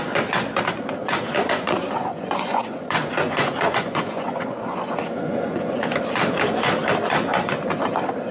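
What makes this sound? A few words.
ladle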